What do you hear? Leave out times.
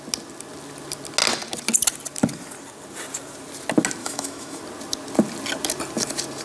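Irregular small clicks and taps of a metal pick and plastic electrical connectors being worked apart on the back of a car's side-mirror glass, over a faint low hum.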